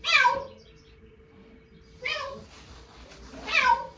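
A domestic cat meowing loudly three times, each meow falling in pitch at the end, about a second and a half apart. It is a crying that is different from its meowing at home.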